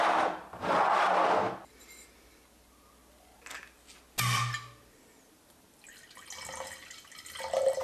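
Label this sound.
wine pouring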